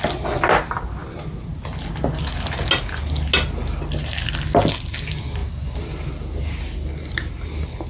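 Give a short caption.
Chopsticks clicking and scraping against porcelain plates and bowls while noodles are lifted and served, with a few sharper clinks.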